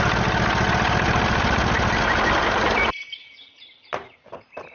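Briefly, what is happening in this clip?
A miniature model tractor's small electric motor runs with a steady whirring noise in several stretches that start and stop abruptly. In the quieter gaps between them, birds chirp and there are light clicks and rustles.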